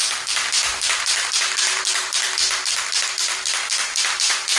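Aerosol can of spray primer being shaken, its mixing ball rattling in a steady rhythm of about four or five clacks a second as the primer is mixed before spraying.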